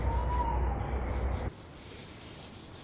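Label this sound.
ambience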